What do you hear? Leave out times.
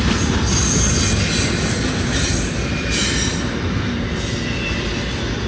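Double-stack intermodal well cars of a freight train rolling past at close range: a loud, steady rumble and clatter of steel wheels on rail, with short faint wheel squeals now and then.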